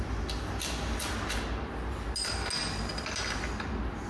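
Light metallic clicks and clinks of open-end spanners on the front axle nuts of an electric scooter as the nuts are tightened. The clicks come irregularly, two near the middle ringing briefly, over a low steady hum.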